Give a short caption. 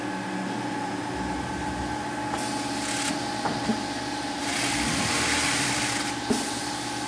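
Bubble-wrap bag-converting machine running with a steady hum.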